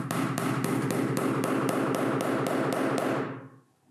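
A hammer striking nails into a painting panel, a rapid even run of about thirteen blows, roughly four a second, that dies away near the end.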